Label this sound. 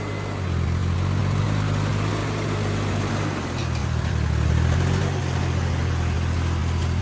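tractor engine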